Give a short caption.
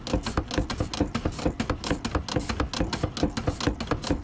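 Wood-Mizer BMT 150 bandsaw-blade tooth setter running through a sawmill blade, clattering in a fast, even rhythm as it advances the blade and bends the teeth left, right and straight in turn.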